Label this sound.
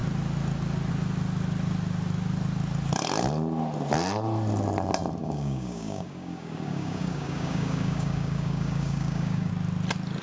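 car exhaust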